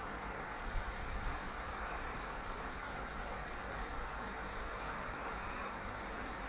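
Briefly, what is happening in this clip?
A cricket trilling steadily in one continuous high-pitched pulsing note, with a low rumble and a few dull thumps.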